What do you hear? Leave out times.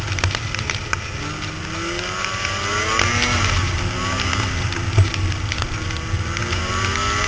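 Snowmobile engine running at speed, its pitch rising and falling several times as the throttle changes, with scattered ticks of snow and ice striking the machine.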